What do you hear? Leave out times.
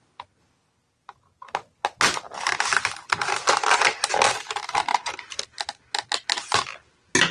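Clear plastic doll packaging crinkling and crackling in irregular bursts as it is handled and cut open with scissors, with a few sharp clicks and snaps among them.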